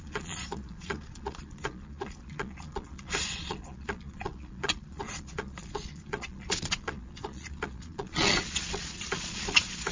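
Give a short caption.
Thin plastic bag crinkling as a braised chicken is handled in it.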